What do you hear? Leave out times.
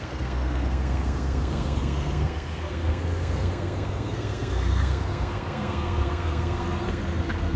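Diesel tractor engines and cars passing by in procession, with a steady low engine rumble throughout.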